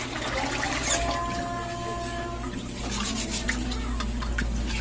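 Tap water running into an aluminium pot while hands swish and rub glutinous rice in the water, washing it before cooking, with small splashes and clicks.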